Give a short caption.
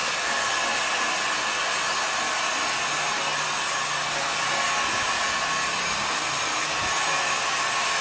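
Hot air gun running steadily, a loud rush of air with a faint steady whine, as it shrinks PVC heat-shrink wrap.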